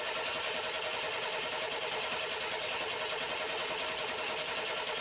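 Freshly rebuilt Corvair air-cooled flat-six engine running steadily and loudly on its initial break-in, with its cooling fan spinning.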